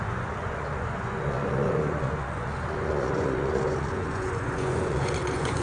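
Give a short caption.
Steady outdoor rushing noise with no clear single source.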